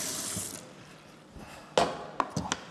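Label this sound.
water tap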